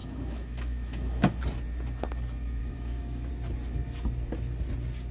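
A boat's cabin door being unlatched and opened, giving a few sharp clicks and knocks, the loudest about one and a half seconds in, over a steady low hum.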